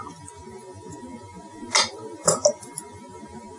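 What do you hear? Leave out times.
Plastic squeeze bottle of habanero wing sauce squirting onto chicken wings, in about six short, sharp slurping squirts that come roughly in pairs.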